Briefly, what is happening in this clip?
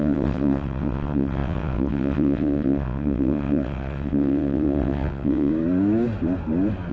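Off-road dirt bike engine ridden hard, revving up and down over and over.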